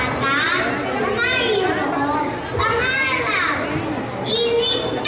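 A young boy's high voice speaking expressively into a stage microphone, amplified through loudspeakers, in short phrases with pauses.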